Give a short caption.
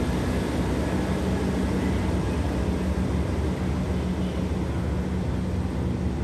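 Diesel multiple-unit train running out of the station, its underfloor diesel engines and wheels rumbling steadily as the carriages roll past and the train draws away.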